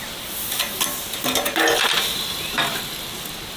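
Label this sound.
kitchen utensils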